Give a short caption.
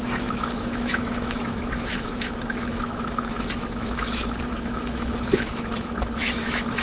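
Wheat dough being kneaded by hand: irregular wet squelching and clicking.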